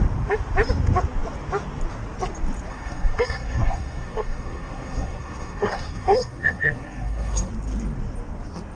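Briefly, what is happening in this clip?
Several dogs barking, yipping and whining in short calls throughout, with indistinct voices.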